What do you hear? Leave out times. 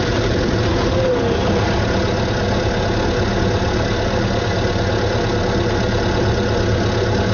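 Austin Seven's small four-cylinder side-valve engine running steadily as the car drives along, with a few short whines that slide up and down in pitch.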